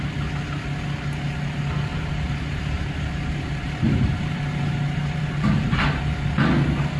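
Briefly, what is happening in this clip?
An engine running steadily at idle, a constant low hum, with a few short knocks over it.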